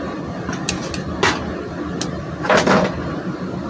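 Plastic fashion doll and plastic toy accessories handled on a tabletop: a few light clicks, one sharp knock about one and a half seconds in, and a quick double knock near three seconds.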